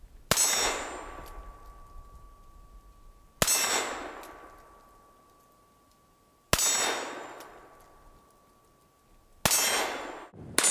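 .357 Magnum shots from a Ruger Security Six revolver fired one-handed, five in all, each followed at once by the long ringing clang of the hit steel silhouette target. The first three shots come about three seconds apart, the last two about a second apart.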